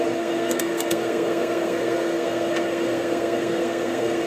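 Computer mouse button clicks: four quick clicks about a second in and two more near the end. They sit over a steady electrical hum.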